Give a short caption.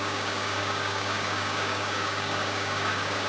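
Bosch WAQ283S1GB front-loading washing machine mid-cycle.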